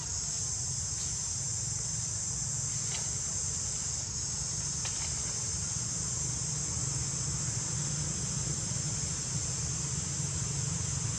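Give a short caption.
Steady, high-pitched chorus of forest insects such as cicadas or crickets.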